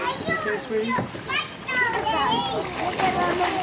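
Several children's voices talking and calling out over one another, with water splashing in a swimming pool.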